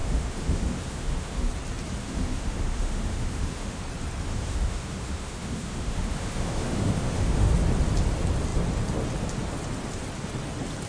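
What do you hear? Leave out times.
Steady rain, with low thunder rumbling up and fading away several times.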